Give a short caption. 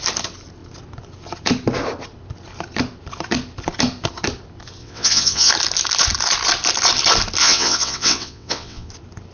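Football trading cards and a foil pack wrapper being handled.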